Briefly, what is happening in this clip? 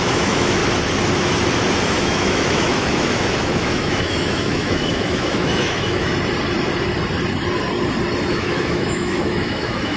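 Steady, loud machinery noise on a glass bottle factory floor, from conveyors and plant equipment.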